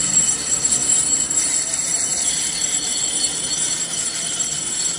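EMU3000 electric multiple unit standing at an underground station platform, giving a steady hum with thin, high, even tones over it.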